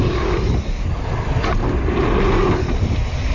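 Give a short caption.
Wind rumbling on the microphone of a camera carried on a fast mountain-bike descent.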